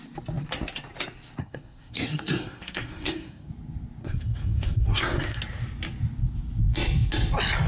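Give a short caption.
Ratchet torque wrench tightening an anchor bolt nut on a car lift's steel base plate: scattered sharp clicks and metal knocks in short clusters over a low rumble.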